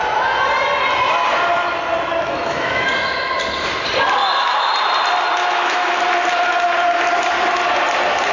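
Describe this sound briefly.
A handball bouncing on a sports-hall court during play, with players' voices calling over it.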